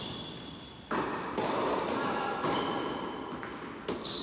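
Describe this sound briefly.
Tennis rally.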